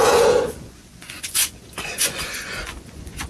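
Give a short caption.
A man breathing hard between sets of push-ups.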